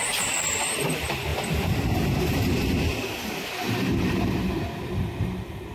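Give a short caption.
Electric suburban local train running past close by.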